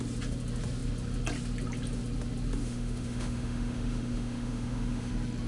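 Water dripping and sloshing faintly as a mesh fish net is dipped and moved in a stock tank pond, over a steady low hum.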